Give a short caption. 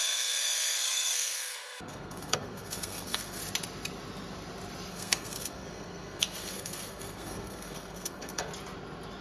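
Large twist drill in an Elliot Victoria V2 milling machine cutting through a steel plate.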